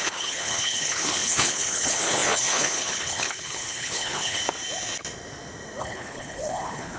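Tropical forest ambience: a steady high-pitched insect drone, with a quick run of short chirps about one and a half seconds in. Leaves and undergrowth rustle and snap as the hunters push through the brush.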